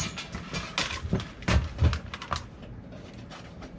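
Irregular clicks, taps and knocks of a small plastic power meter and its wires being handled and pushed into a cut-out in a breaker-panel cover. The clicks are busiest in the first two and a half seconds and thin out after.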